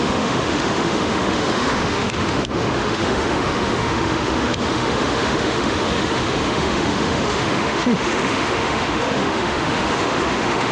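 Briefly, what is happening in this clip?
Fast river current rushing over rocks and through riffles, a steady rush of water.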